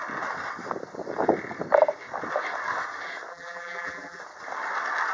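Outdoor ambience: a steady hiss with faint, irregular footsteps on dirt and a brief short sound about two seconds in.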